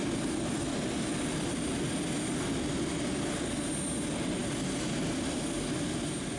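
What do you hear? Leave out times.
Steady jet-turbine whine over a dense rumble from a parked Boeing 737-300 on the ramp, typical of its auxiliary power unit running while the main engines are off.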